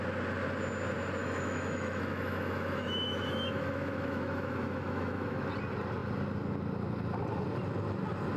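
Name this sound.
excavator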